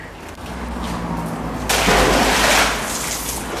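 A sudden splash about two seconds in, fading over about a second: a thrown fishing magnet on its rope landing in canal water. Under it a low steady rumble echoes in the bridge tunnel.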